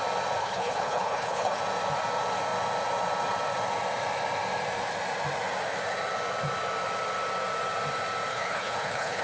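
Hair dryer blowing steadily into a deep freezer's interior to melt the ice build-up, a continuous rush of air with a faint steady whine.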